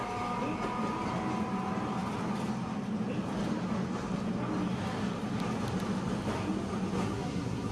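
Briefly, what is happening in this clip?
Interior running noise of a vintage Hiroshima Electric Railway 570-series tram: a steady rumble of wheels on rail with scattered clicks and rattles.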